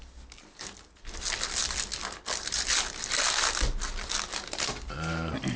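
Foil trading-card pack wrapper being torn open and crinkled by hand, in irregular rustling rips, then the cards slid out. A short hum of a voice near the end.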